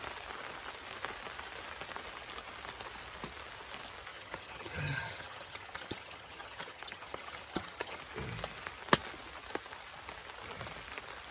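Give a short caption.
Small wood-burning camp stove crackling, with scattered sharp pops over a steady hiss of hot dogs sizzling on its hot top.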